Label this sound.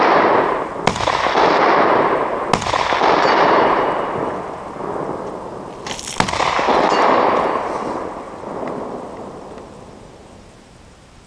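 rifle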